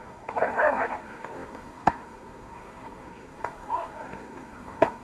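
Tennis balls struck by rackets on an outdoor hard court: two sharp pops about three seconds apart, with a fainter hit between them. A brief shouted call about half a second in.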